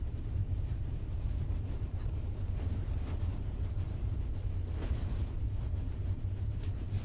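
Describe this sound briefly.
Cab of a PKP EP07 electric locomotive running at speed: a loud, steady rumble of wheels on rails and running gear.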